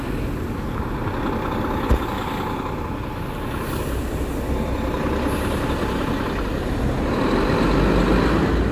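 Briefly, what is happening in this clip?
Fire apparatus engines running with a steady low drone.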